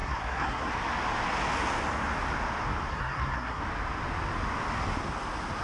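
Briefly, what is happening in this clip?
Road traffic on a busy street: a steady wash of car engines and tyres with a deep rumble, swelling several times as cars pass close by.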